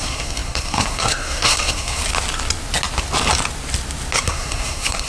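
Trading cards being flipped through by hand: irregular soft clicks and snaps of card stock, about a dozen over a few seconds.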